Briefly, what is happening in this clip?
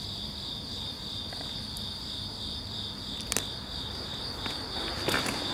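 Insects trilling steadily outdoors: an unbroken high-pitched drone, with a few soft knocks and rustles on top.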